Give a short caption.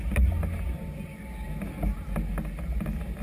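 Wind buffeting a GoPro's microphone in gusts over choppy water, with about five sharp knocks.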